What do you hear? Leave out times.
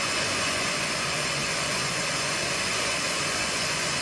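A Boeing 737-800's two CFM56-7B turbofan engines idling steadily after start-up: a high whine over a steady low hum.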